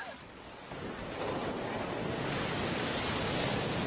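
Ocean surf breaking and washing up the shore, a steady rush of water that grows louder about one and a half seconds in.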